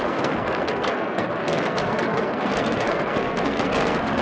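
Citywide New Year's fireworks: a loud, unbroken barrage of salvo bangs, booms and crackling from many fireworks and firecrackers going off at once, with no gap between the reports.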